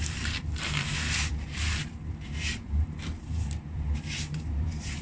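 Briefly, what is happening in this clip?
Socked feet treading on and grinding cooked french fries against a tile floor: many irregular squashing and scraping strokes. A steady low hum runs underneath.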